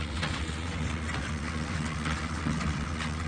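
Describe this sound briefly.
Diesel engine of an LS XR4040 compact tractor running under load while it pulls and drives a New Holland 67 Hayliner square baler along a windrow, with clattering from the baler mechanism.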